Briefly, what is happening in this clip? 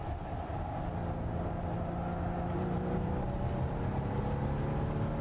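Porsche 997 Carrera S's 3.8-litre flat-six heard from inside the cabin at speed.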